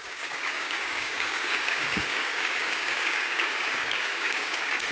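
Audience applauding: dense clapping that starts suddenly and holds steady, with single claps standing out more toward the end as it thins.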